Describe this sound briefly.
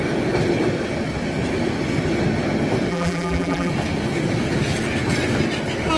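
Bangladesh Railway diesel locomotive passing at the head of an intercity passenger train.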